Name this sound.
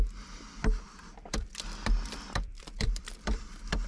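impacts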